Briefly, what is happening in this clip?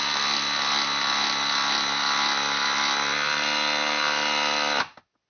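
DeWalt cordless impact driver on speed 3 driving a lag screw into a wooden log, hammering steadily under load.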